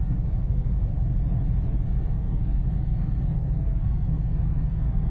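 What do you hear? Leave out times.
Steady, loud low rumble of a large ferry's engines heard from the open deck at sea.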